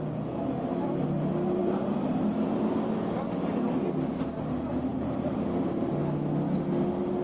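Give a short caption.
Inside a Mercedes-Benz Citaro G C2 NGT articulated natural-gas city bus under way.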